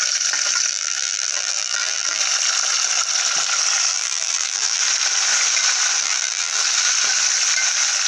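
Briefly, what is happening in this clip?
Chopped tomatoes and browned onions sizzling in hot oil in a pan as they fry, a steady hiss. Through it come scattered clicks and scrapes of a spoon stirring against the pan.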